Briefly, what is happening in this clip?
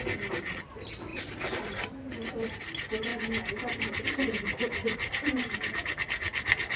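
Toothbrush bristles scrubbing a Jio Phone's main circuit board wet with petrol, in quick, even, repeated strokes with a couple of brief pauses.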